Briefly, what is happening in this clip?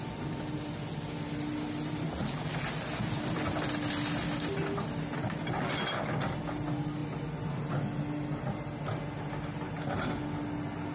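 Komatsu hydraulic excavator's diesel engine running steadily as it works in brush, with about six short loud noisy bursts spread through.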